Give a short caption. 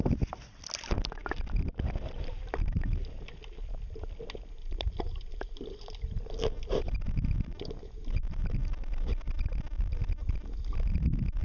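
Water sloshing against a small boat's hull with wind rumbling on the microphone, loud and uneven, broken by a few sharp knocks and clicks from handling.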